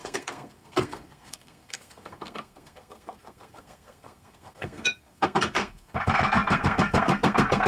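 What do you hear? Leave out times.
Metal clinks and scrapes of a spanner working steel hydraulic hose fittings into a hydraulic valve block.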